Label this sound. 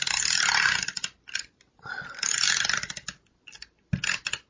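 tape runner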